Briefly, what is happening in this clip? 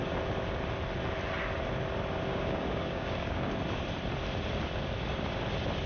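Motorcycle engine accelerating along the road, with wind noise on the microphone.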